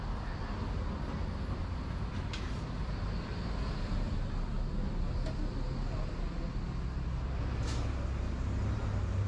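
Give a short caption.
Street traffic noise.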